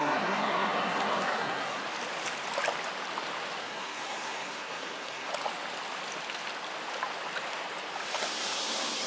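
Steady rushing of flowing river water, dropping about one and a half seconds in to a quieter wash with scattered small clicks and crackles, then giving way near the end to a brighter, even hiss.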